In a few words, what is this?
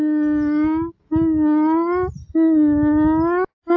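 howl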